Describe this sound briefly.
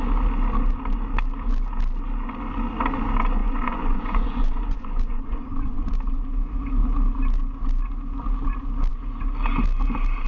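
Mountain bike rattling along a dirt forest trail, with wind rushing on the microphone and frequent sharp knocks and clatters from bumps and roots.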